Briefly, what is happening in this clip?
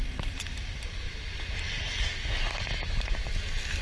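Off-road side-by-side's engine running low and steady as it churns through deep mud.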